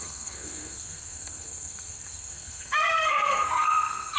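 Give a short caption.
Beagle pups baying on a rabbit's trail.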